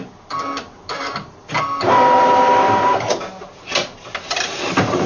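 Computerized embroidery machine stitching a placement line, the needle clicking unevenly. About two seconds in, a motor whirs for about a second as the machine stops and drives the hoop to a new position. A few separate clicks follow.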